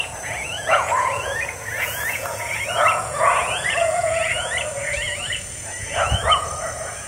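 Anus calling from the thicket: a run of short, rising, whiny calls that overlap and repeat, starting about half a second in. They are fairly faint.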